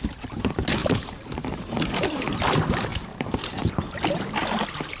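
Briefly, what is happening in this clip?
Small boat being worked along a river under fallen trees, with irregular knocks, scrapes and water splashing.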